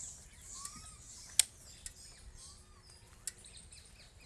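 Birds chirping in short rising-and-falling calls, with a sharp click about one and a half seconds in and a fainter one later.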